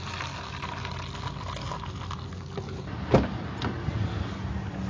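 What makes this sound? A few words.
pouring coffee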